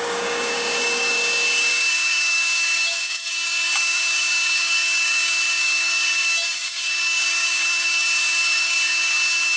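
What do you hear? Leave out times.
DeWalt compound miter saw cross-cutting pine boards.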